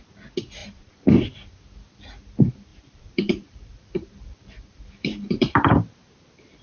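Scattered clicks and knocks, the sharpest about half a second in and a quick cluster of them near the end, picked up through a video-call microphone.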